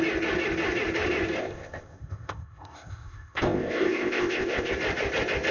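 Ferguson TO35 tractor's gasoline engine being cranked by its starter in two tries, the second starting about three seconds in, turning over rhythmically without catching. The fuel had been shut off, and the engine has not yet been choked.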